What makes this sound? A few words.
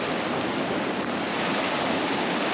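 ocean waves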